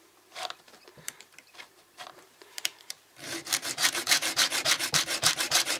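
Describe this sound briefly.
Small round needle file rasping on a mini cordless chainsaw's chain cutter, sharpening the dull tooth. A few faint scrapes and clicks come first.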